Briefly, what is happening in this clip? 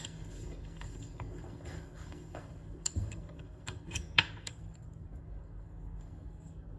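Scattered sharp clicks and light knocks as engine parts and tools are handled during a small two-stroke engine repair.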